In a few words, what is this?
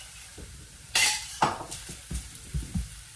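spatula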